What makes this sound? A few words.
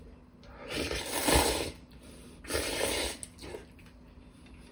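slurping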